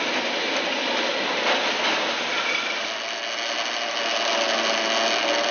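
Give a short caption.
San Francisco cable car line: steady whirring and clatter of the moving haul cable running in the slot beneath the street, with rail noise.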